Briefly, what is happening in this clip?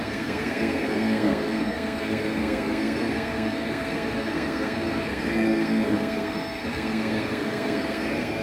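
Shark upright vacuum cleaner running steadily while being pushed over a low-pile rug, its motor hum and a constant whine holding level with slight swells as it moves.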